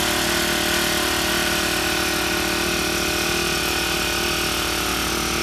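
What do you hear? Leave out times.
Honda WX10 portable water pump's small four-stroke engine running steadily while pumping water out through a garden hose.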